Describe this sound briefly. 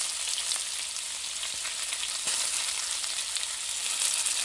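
Gram-flour-coated green chilli rings sizzling as they fry in a nonstick pan, stirred with a wooden spatula that scrapes the pan surface.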